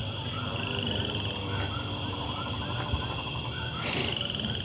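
Outdoor daytime ambience: a steady high insect drone with birds chirping and trilling, and a brief hiss about four seconds in.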